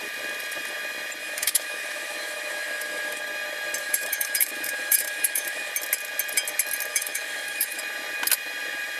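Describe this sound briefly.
Hand wrench clicking and metal clinks as a car's front lower control arm is unbolted and worked loose, over a steady high hum. The clicks come in quick irregular runs.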